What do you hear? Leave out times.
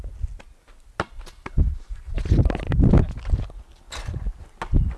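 A basketball bouncing and sneakers stepping and scuffing on a concrete driveway during a pickup game: a string of short, sharp knocks and thuds.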